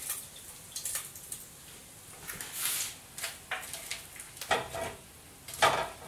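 Kitchen tongs clicking and tapping against the deep-fryer pot and plate as battered, deep-fried vegetable pieces are lifted out and set down on paper towel: a handful of short taps spread out, the sharpest one near the end.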